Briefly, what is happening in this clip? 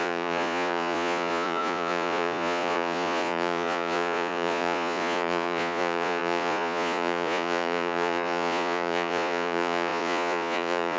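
New York City subway train running through the station, with a steady loud rumble and a clatter of wheels over the rail joints.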